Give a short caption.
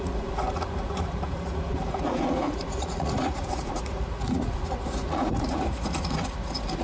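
Close handling noise of fingers working jute twine onto small wooden fence pieces: irregular rustling, scratching and light taps, over a faint steady low hum.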